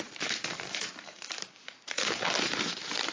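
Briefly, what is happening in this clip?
Glossy wrapping paper crinkling and rustling in irregular bursts as it is folded and creased by hand around a present.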